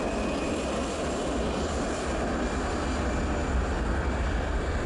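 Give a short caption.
Airbus A320's CFM56 jet engines spooling up to takeoff thrust.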